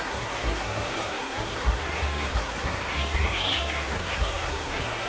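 Stream water rushing steadily, with a low uneven rumble underneath and a bird chirping a few times in the middle.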